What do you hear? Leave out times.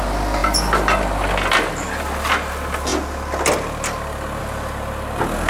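Propane forklift engine running as the forklift is driven up wooden ramps onto a flatbed trailer, its low hum changing pitch a few times as it works the climb. Scattered sharp knocks from the wheels on the wooden ramps and trailer deck.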